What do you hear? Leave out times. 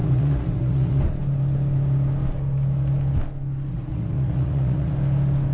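C-Dory 22's outboard motor running steadily at cruising speed in choppy open water, heard from inside the cabin with water rushing along the hull and a few thumps as the bow hits waves.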